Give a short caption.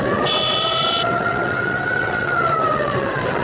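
Motorcycle engines running at road speed, heard from a moving motorcycle, with a steady low hum.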